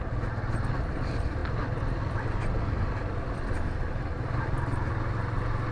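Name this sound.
motorcycle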